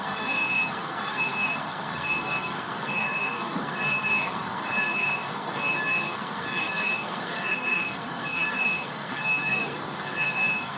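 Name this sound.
level crossing alarm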